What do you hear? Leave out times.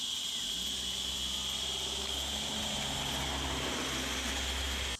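Loud, steady, high-pitched buzzing of an insect chorus in forest, with scattered clicks.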